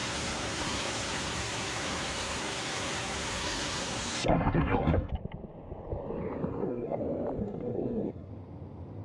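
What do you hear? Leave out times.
Stream water rushing over rocks close by, a steady hiss that steps up and down in level a few times.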